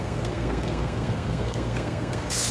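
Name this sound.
hairspray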